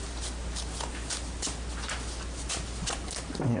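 Sleeved trading-card decks being shuffled and handled by hand: a string of light, irregular card clicks.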